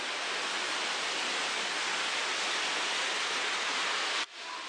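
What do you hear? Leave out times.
Sea surf washing onto a sandy beach: a steady rushing hiss that slowly swells and eases.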